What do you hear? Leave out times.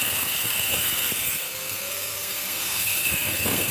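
Handheld angle grinder with its disc ground into a concrete wall: a steady high whine over harsh grinding noise.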